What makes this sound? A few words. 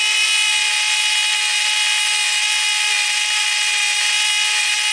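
milling machine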